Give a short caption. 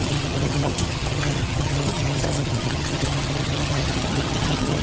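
Steady road and engine rumble heard inside the cabin of a 2006 Honda Accord automatic under way, with tyre roar and wind noise.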